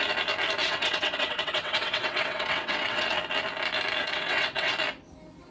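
Hand-twisted spice grinder grinding seasoning into a bowl: a fast, even run of gritty clicks that stops about five seconds in, followed by a single sharp click near the end.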